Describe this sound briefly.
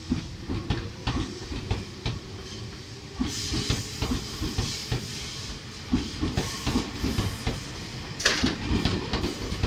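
Tobu 200 series electric train pulling away from the platform: a motor whine rises steadily in pitch as it accelerates, over a clatter of wheels on rail joints that comes faster and faster.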